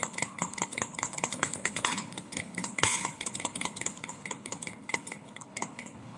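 Metal spoon beating a thick mayonnaise-and-ketchup dip in a glass bowl, clicking and scraping against the glass in quick, steady strokes. The stirring stops just before the end.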